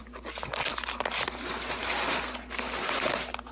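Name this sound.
plastic bag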